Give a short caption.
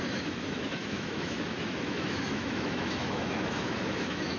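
Loaded Florida East Coast Railway rock hopper cars rolling past at close range: a steady rumble of steel wheels on rail with light, repeated clicking from the trucks.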